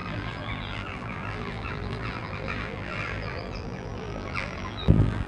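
Several birds chirping and singing. Two short low thuds come near the end.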